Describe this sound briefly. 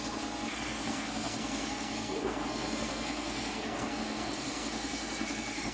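Air compressor running steadily, with the hiss of a gravity-feed spray gun spraying clear coat.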